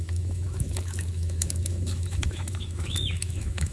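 Outdoor background with a steady low hum, scattered light ticks, and one short arched chirp about three seconds in.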